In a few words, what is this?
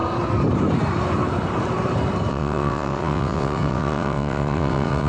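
electric dirt bike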